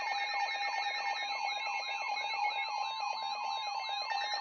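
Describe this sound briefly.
Several weather alert radios sounding their alarms at once for a received Marine Warning.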